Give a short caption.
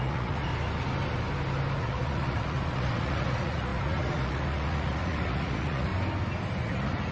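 Low, steady rumble of tanks and military trucks driving past on a paved street, their heavy engines running.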